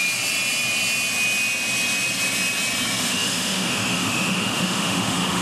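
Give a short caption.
Aermacchi MB-339 jet trainer taxiing, its turbojet running with a steady high-pitched whine over a continuous rush.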